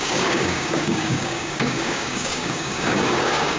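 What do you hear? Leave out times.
Handling sounds of grooved aluminum composite panels being moved.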